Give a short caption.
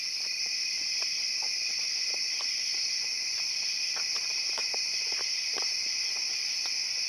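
A steady chorus of night insects, with scattered clicks, scratches and knocks from raccoons clambering over and pawing at a vinyl-covered couch.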